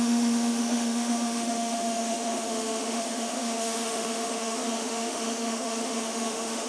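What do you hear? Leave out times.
Small electric blender (mixie) running, grinding soaked peanuts with a little water.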